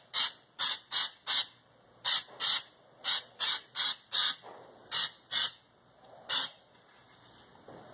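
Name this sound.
spray can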